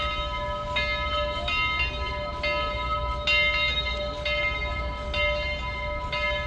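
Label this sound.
locomotive bell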